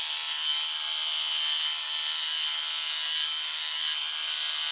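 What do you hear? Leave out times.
Corded electric pet clippers buzzing steadily as they shave a poodle's curly coat, the blade rasping through the hair. The tone shifts slightly a few times as the clippers change angle.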